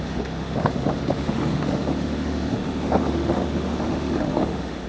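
A 4x4 truck's engine running steadily as it drives slowly over a snowy trail, with a few sharp thumps from bumps and wind noise on the microphone.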